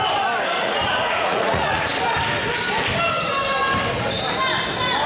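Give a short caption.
Live basketball game in a school gym: a basketball bouncing on the hardwood court amid indistinct spectator and player voices, all echoing in the large hall.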